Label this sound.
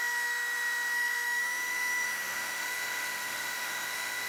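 light aircraft engine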